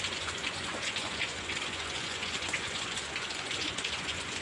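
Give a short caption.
Rain falling outdoors, a dense steady hiss of drops pattering on the ground and foliage.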